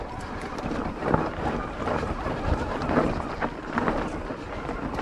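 Wind rushing over the microphone during an e-bike ride, with irregular knocks and rattles from the bike jolting over rough ground.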